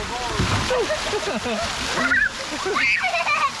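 Water splashing as a child comes off the end of a water slide into the pool, with a loud rush of water about the first half-second, under the chatter of people around the pool.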